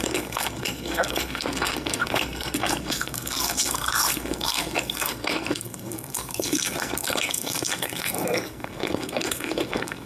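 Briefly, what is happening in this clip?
Close-miked crunching and chewing: bites of sauce-coated fried chicken and french fries, crisp crackles coming irregularly and densely throughout.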